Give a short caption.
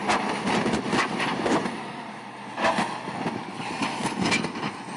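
Engine of a Pettibone Cary-Lift rough-terrain pipe loader running under load.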